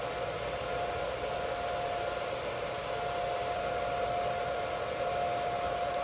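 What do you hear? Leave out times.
TIG welding arc running steadily up a vertical (3G) coupon at about 140 amps, a constant hiss with a steady tone under it, during a cap pass.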